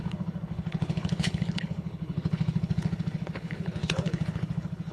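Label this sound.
boat engine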